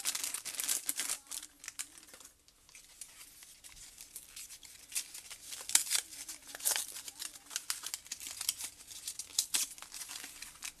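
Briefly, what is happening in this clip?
Foil blind-bag wrapper crinkling and tearing as it is opened by hand, in irregular spells of crackling.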